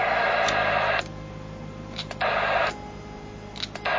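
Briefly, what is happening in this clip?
Yosan CB radio's speaker hissing with static, its squelch switched off.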